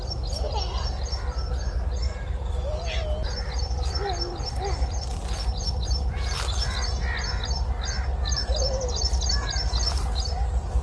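Several birds calling outdoors: quick, repeated high chirps all the way through, mixed with scattered lower, swooping calls. A steady low rumble runs underneath.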